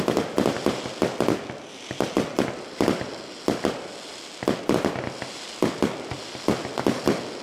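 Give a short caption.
Fireworks going off.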